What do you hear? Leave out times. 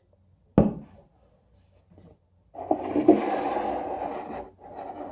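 An aluminium energy-drink can and a drinking glass handled on a table.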